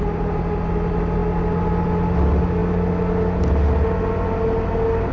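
Supercharged Daihatsu Hijet kei truck's engine pulling under hard acceleration, heard from inside the cab, with a steady whine that rises slowly in pitch. Two low thumps come about halfway through.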